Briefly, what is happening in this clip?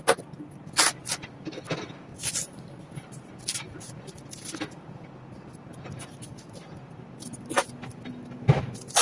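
Masking tape being handled along the edge of a canvas: a scatter of short, crisp crackles and rustles as the tape is peeled, pressed down and smoothed by hand.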